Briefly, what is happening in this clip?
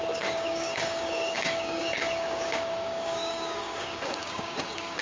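Boston Dynamics Atlas humanoid robot's hydraulic power unit running with a steady whine that creeps slightly up in pitch. Over it come irregular sharp knocks and clatter from the robot's steps and the cardboard box being pushed and struck.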